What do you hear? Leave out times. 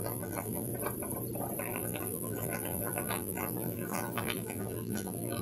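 Brown stew chicken simmering in a pan of sauce on the stove, many small irregular bubbling pops and sputters over a low steady hum.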